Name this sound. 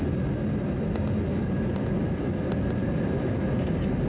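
jet engine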